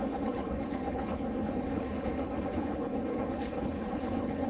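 Sakamoto funicular cable car running uphill on its rails, a steady rolling rumble heard from inside the cabin.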